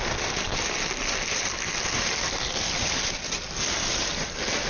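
Packaging rustling and crinkling as a delivery box is opened and its wrapping pulled aside by hand, in an irregular run of crackles.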